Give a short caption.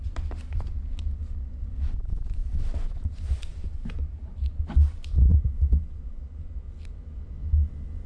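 Footsteps in rubber-soled leather sandals on a parquet wood floor, with low rumbling handling noise from the hand-held camera.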